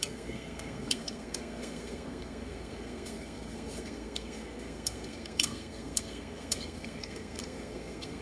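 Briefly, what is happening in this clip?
Scattered light clinks of cutlery and dishes over a steady low background hum.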